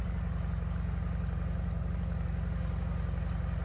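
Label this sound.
motorcycle engine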